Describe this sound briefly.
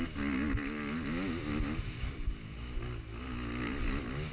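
Dirt bike engine heard from on board, revving hard and dropping back again and again as the rider accelerates, shifts and backs off along the trail. Sharp knocks are scattered through it.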